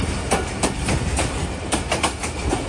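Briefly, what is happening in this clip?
Passenger train running slowly, heard from on board: a steady low rumble with wheels clattering over rail joints.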